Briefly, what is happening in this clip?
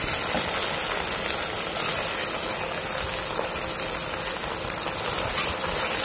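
Chopped onions, green chillies and tomatoes sizzling in hot oil in a nonstick kadai, a steady frying hiss. A steel slotted spoon stirs them now and then with short scrapes and clacks against the pan.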